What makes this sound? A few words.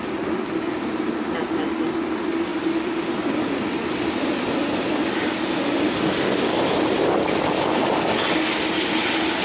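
traffic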